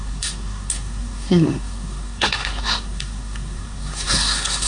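A few light plastic clicks as a pair of sunglasses is folded and handled, then rustling and crinkling of the packaging pouch for the next pair near the end.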